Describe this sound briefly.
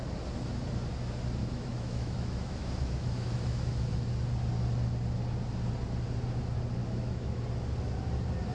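Powerboat's engines running at low speed.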